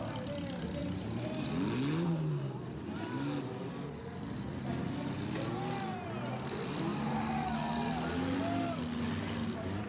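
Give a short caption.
Demolition-derby cars' engines running and revving together, many at once, with pitches rising and falling throughout.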